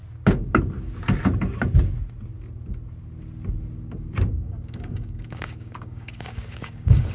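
Knocks and thuds of a steering wheel and its hub being handled and fitted: a cluster of knocks from about half a second in, then single ones near the middle and a louder one near the end, over a steady low hum.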